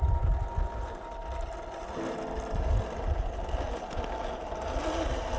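Scale RC crawler truck's electric motor and geared drivetrain whining steadily as it crawls slowly over rocks, with uneven low knocks from the chassis and tyres.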